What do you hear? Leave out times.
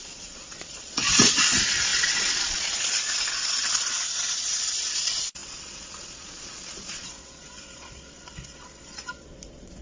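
Food sizzling as it fries in a frying pan, the sizzle coming and going, with scrapes and knocks of a spatula against the pan and plates.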